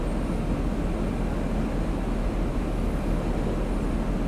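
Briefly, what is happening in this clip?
Freight cars of a manifest train rolling past at close range: a steady, even rumble of steel wheels on the rails.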